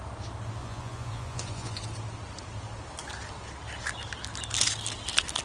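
Clear plastic wrapper crinkling, with light plastic clicks, as a sealed toy packet is pulled out of a plastic surprise-egg capsule; it starts about three and a half seconds in, over a steady low hum.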